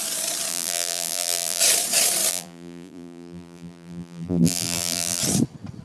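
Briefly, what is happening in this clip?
Aerosol air freshener spraying.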